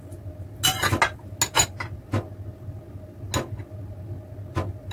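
Scattered light clicks and taps of a metal spoon against a ceramic plate as the filling is spread on a crepe, over a faint steady hum. The sound cuts off suddenly near the end.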